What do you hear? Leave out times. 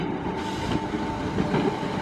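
Merseyrail third-rail electric trains moving slowly over station points and rail joints.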